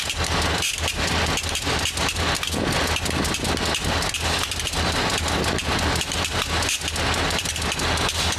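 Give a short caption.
Diesel-electric freight locomotive idling, a steady low drone with a rough, fast clatter over it.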